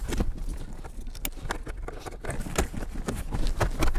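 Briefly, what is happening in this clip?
Hard plastic dash trim bezel of a Chevy Trailblazer being handled and pressed back into place around a new double-DIN radio: scattered clicks, knocks and rattles.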